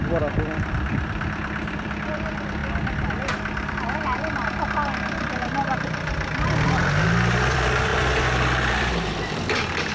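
An engine running steadily under faint voices. About six and a half seconds in, a louder engine comes in, rises briefly in pitch, holds, and cuts off just before the end.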